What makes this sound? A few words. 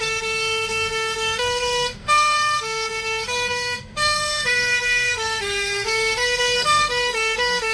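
melodic horn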